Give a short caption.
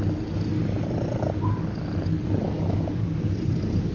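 A 20-year-old cat purring steadily as it is stroked on the head.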